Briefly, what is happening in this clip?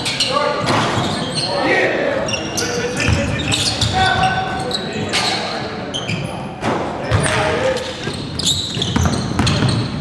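A basketball bouncing repeatedly on a hardwood gym floor during play, ringing in a large echoing hall, with players' voices calling out over it.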